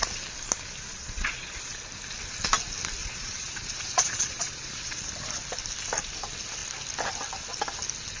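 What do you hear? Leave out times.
Bacon frying in a metal pan over a campfire, sizzling steadily.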